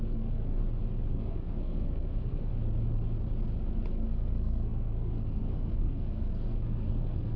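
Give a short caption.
Sotetsu electric commuter train running with a steady low rumble.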